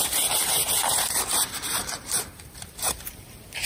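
Paper towel being rubbed over the steel blade and liner of a Spyderco Paramilitary 2 folding knife to clean off grime: faint rubbing and scuffing that dies away after about two seconds.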